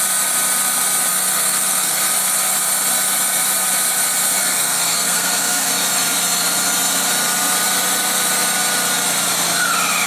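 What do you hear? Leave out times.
Sawmill running.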